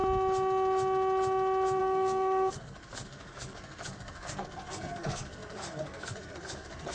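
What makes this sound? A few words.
diesel locomotive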